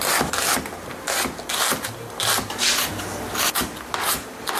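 Chef's knife mincing a shallot on a plastic cutting board: a quick, irregular run of knife strikes against the board, about three a second, with the crunch of cutting through the shallot.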